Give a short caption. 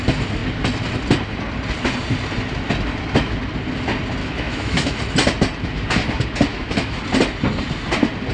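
Passenger train running, heard from on board: a steady rumble of the carriage with frequent sharp clicks and knocks from the wheels over the rail joints.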